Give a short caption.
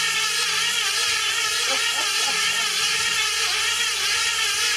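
Cox Tee Dee .020 glow engine on a model racing plane running flat out, a high, steady whine whose pitch wavers regularly up and down as the plane circles the pylon.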